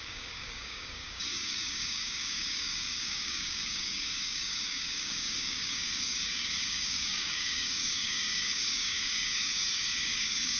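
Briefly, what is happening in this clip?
Steady high-pitched chorus of cicadas in summer forest.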